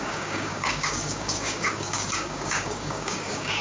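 Pens scratching on paper in quick, irregular strokes, faint and close to the microphone.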